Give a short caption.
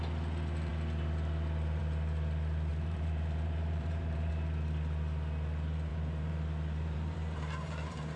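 Kioti compact tractor's diesel engine running steadily as it pulls a landscape rake through wood shavings and dirt.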